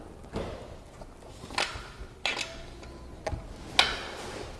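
Rubber inner tube being pulled out of a bicycle tire and the wheel being handled: rubbery rustling with several light knocks and taps, the sharpest about four seconds in.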